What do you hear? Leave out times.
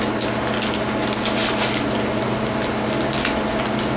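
Clear plastic film packaging and a paper sheet being handled.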